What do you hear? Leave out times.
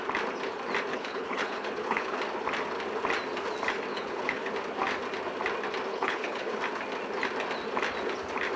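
Hand spinning wheel running as yarn is spun.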